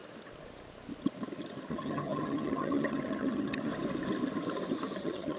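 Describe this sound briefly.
Scuba regulator breathing heard underwater.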